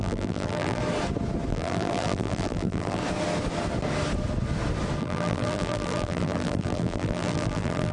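Wind buffeting the microphone on open water, with a steady rush of water and a faint, steady whine.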